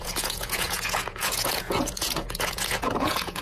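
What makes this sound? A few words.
foil packet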